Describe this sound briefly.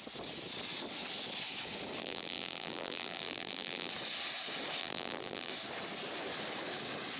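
Boeing 777-212's twin jet engines running at low taxi power as the airliner turns slowly on the runway: a steady, loud hissing engine noise that holds level throughout.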